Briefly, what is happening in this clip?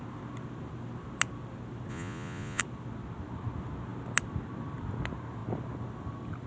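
A handheld lighter being struck again and again to light a cigar in the wind.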